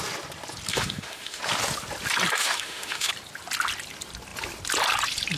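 Hands scooping and sloshing through shallow muddy water and matted roots, with irregular splashes every second or so.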